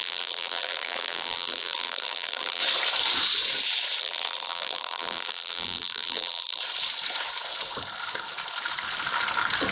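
Boneless beef chunks and sliced onions sizzling steadily in hot oil, stirred with a wooden spatula that knocks against the pot now and then. The meat is being seared until it changes colour.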